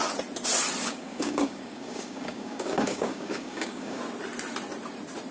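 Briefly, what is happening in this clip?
Cardboard kit box being handled and opened by hand: faint scattered taps and rustles.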